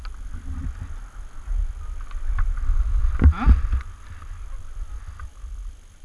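Wind buffeting an action camera's microphone during a downhill ski run, a heavy low rumble over the hiss of skis sliding and scraping across packed snow. A few sharp clicks come through, and the rush is loudest about three seconds in.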